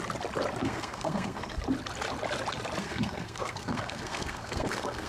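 Small waves lapping against the hull of a fishing boat, with scattered light knocks and splashes.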